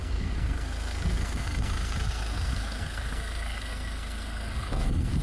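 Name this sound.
engine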